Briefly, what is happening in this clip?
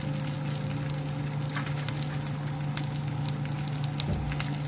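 Chicken pieces frying in a nonstick pan: a steady sizzle with fine crackling pops throughout, over a steady low hum.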